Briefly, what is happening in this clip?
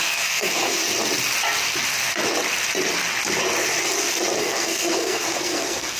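Tomato purée with diced capsicum and garlic sizzling steadily in a nonstick wok while a steel spoon stirs it, scraping and clicking against the pan a few times.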